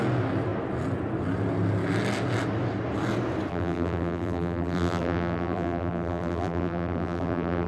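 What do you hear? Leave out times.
A monster truck engine revving hard, its pitch rising and falling again and again as the truck spins and drives over wrecked cars. A few sharp knocks are heard along the way.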